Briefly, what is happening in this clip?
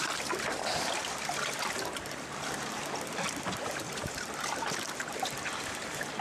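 Sea water splashing and lapping around a small boat, with a few sharper irregular splashes over a steady watery wash.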